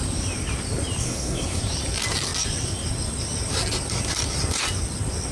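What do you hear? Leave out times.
Rural outdoor ambience: birds chirping and calling.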